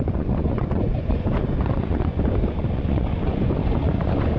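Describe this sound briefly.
Loud, steady wind rushing over the microphone of a moving motorcycle, a low rumbling haze with no clear engine note standing out.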